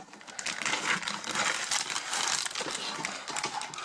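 Plastic packaging crinkling and crackling as it is pulled out of a drawer and handled, growing busier about half a second in.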